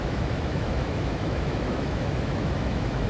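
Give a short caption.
Steady rush of water pouring over a wide, stepped river weir.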